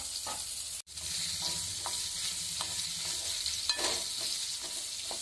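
Shallots, tomato pieces and dried red chillies sizzling in hot oil in a metal kadai while a wooden spatula stirs them, scraping and knocking against the pan. The sound is a steady frying hiss with scattered scrapes, as the onion and tomato are sautéed. It drops out for an instant about a second in.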